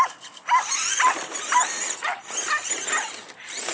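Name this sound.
dog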